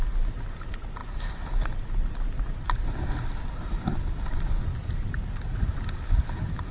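Paddling a stand-up paddleboard on open water: irregular small splashes and drips from the paddle over a low rumble of wind on the microphone.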